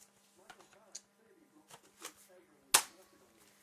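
A single sharp, loud clack about three seconds in, from the spring airsoft gun being handled, amid faint rustling.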